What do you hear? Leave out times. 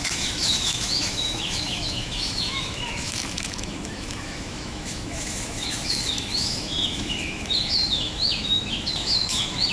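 Small birds chirping in quick runs of short high chirps, faint over a steady background hum, with a couple of sharp clicks.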